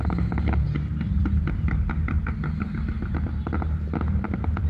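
Fireworks crackling and popping, a rapid run of many sharp cracks a second, over a steady low rumble.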